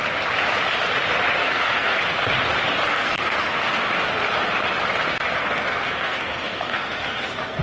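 Crowd applause running steadily through a table tennis rally, with the light clicks of the ball off rackets and table heard through it and one sharper knock about two and a half seconds in.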